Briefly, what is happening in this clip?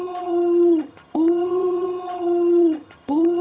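A woman howling like a wolf or dog.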